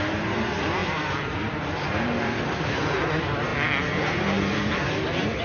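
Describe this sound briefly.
Motocross bikes racing past on a dirt track, their engines revving up and down through the gears.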